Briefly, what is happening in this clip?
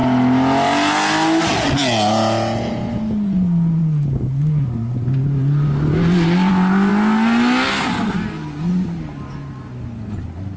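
Rally cars at full throttle on a tarmac stage, passing one after another (a Mitsubishi Lancer Evolution, a BMW 3 Series, an Opel Astra). Each engine revs up and drops back with every gear change, swelling loud as the car goes by and fading briefly between cars.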